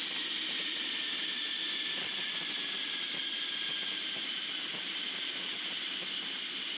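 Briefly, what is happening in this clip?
Bicycle riding noise picked up by a bike-mounted action camera.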